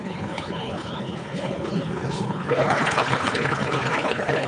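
Thick tomato-based shing fish curry bubbling as it simmers in a frying pan, nearly done. The bubbling gets louder about three seconds in.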